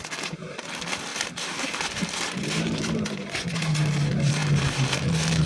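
Plastic snack and candy wrappers crinkling and rustling as packets are handled and stacked, with many small clicks. A low steady hum comes in about halfway through.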